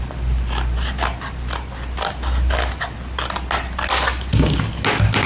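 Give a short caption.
Scissors snipping around a thin cardboard circle: a scatter of small, quiet snips, with the card rustling as it is turned in the hand.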